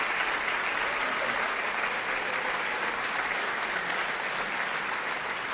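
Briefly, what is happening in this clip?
Audience applauding steadily.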